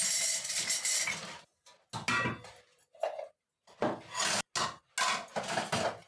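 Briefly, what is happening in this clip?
Dishes and pans clattering and clinking as they are handled and stacked into a plastic dish rack, in a string of short bursts.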